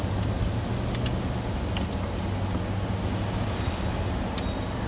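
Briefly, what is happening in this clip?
Steady low rumble of a car's engine and tyres heard from inside the cabin while driving slowly.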